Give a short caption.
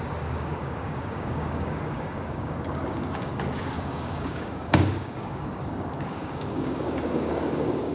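Steady outdoor background rush of open air.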